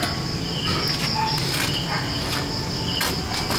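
Insects chirring in a steady, high, unbroken drone, with a couple of faint clicks.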